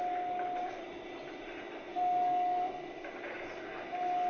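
Horn from a G-gauge model train's sound unit: a single steady tone, sounded three times, each blast about a second long and about two seconds apart. A steady hall hubbub runs underneath.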